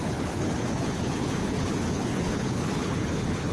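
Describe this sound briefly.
Steady rushing of water, an even, unbroken noise that does not rise or fall.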